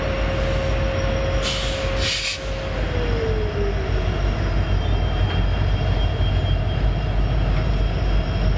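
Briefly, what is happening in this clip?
Freight train with BNSF diesel-electric locomotives passing close by.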